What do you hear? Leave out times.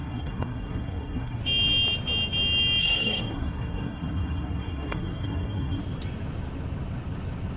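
Low steady engine hum of an idling vehicle, heard from inside it, with road traffic around.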